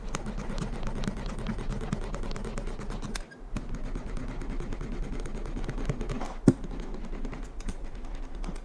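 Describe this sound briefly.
Grip tape being rubbed and pressed down onto a skateboard deck with a hand tool, a block and a roller: a continuous scratchy scraping of the gritty tape, dense with small clicks, and a few sharper knocks.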